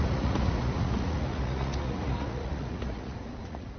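City street ambience: a steady low rumble of traffic with a general hiss of noise, slowly fading out toward the end.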